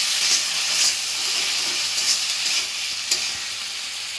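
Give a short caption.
Onion, tomato and chili masala sizzling in hot mustard oil in a black iron kadai.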